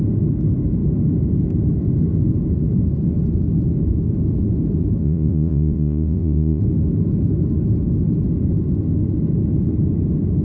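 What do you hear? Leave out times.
Steady airliner cabin noise heard from a window seat: a constant low rumble of jet engines and airflow.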